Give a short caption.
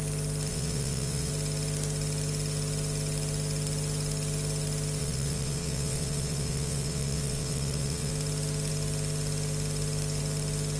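Steady electrical hum with a faint hiss, unchanging throughout; no sound from the fire itself.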